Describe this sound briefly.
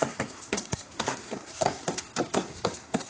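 Paper blind bags and their contents rustling and crinkling as hands open and handle them, a dense run of quick crackles and small taps.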